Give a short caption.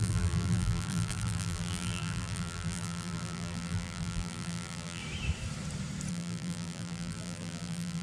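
A low, steady engine hum that slowly grows quieter.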